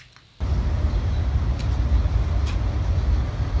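Steady low outdoor rumble that starts suddenly about half a second in, with a couple of faint clicks in it.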